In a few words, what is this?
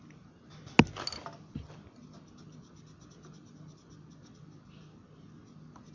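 pencil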